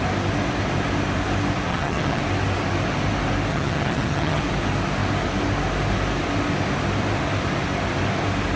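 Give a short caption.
Metal-cleaning machinery running steadily: an even hiss with a low hum underneath.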